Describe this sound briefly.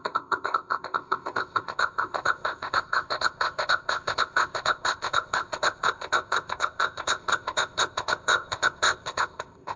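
Caged chukar partridge calling.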